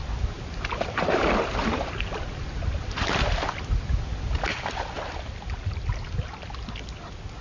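Water splashing in a few bursts as a hooked carp is brought in and scooped into a landing net, with a single sharp click about four and a half seconds in.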